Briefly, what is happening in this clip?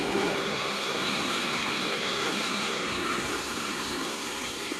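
Robot vacuum cleaner running with a steady whir, growing louder as it comes close and easing off as it moves away, with a couple of light clicks.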